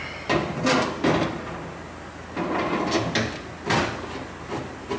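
Scattered light knocks and clicks of hands working at the metal front of a residential breaker panel, with one sharper click about four seconds in.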